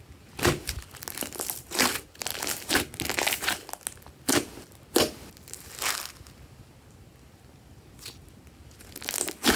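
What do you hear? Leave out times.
Thick, fluffy slime being squeezed, poked and folded by hand, giving rapid sticky pops and crackles as trapped air bursts. The pops come in clusters.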